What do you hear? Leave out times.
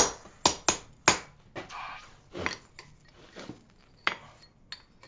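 Hand hammer striking a slot punch driven into a hot steel bar on an anvil, punching a slot.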